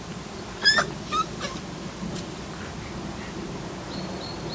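Border collie puppy giving a short high-pitched yelp followed quickly by two shorter squeaks, about a second in, while play-fighting with its mother.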